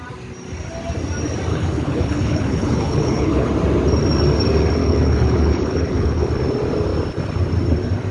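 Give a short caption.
Motorcycle ride heard from the pillion seat.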